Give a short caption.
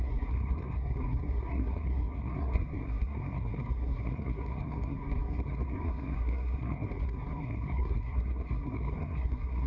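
Steady low rumble of wind buffeting and road noise on a handlebar-mounted camera as a road bike rolls along.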